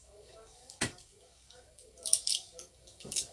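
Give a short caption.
Small objects being handled at close range.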